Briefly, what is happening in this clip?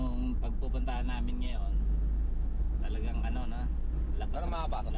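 Steady low rumble of a cab-over delivery truck driving, heard from inside the cab, with men's voices talking and laughing over it.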